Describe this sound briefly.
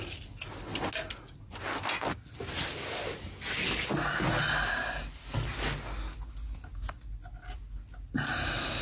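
Hand work on car parts and tools: short spells of scraping and rubbing, with a few sharp metallic clicks.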